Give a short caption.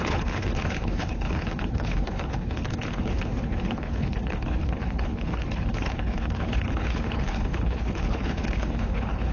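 Steady loud rumble inside a car driving through a rainstorm: engine and tyres on the wet road mixed with rain hitting the bodywork and windscreen.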